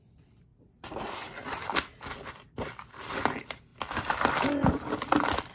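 Tangled costume jewelry being pulled apart by hand: beaded necklaces and metal chains rustling and clinking together in irregular bursts, starting about a second in.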